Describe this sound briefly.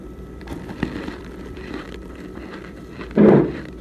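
Crunching and chewing of compressed Argo starch chunks close to the microphone.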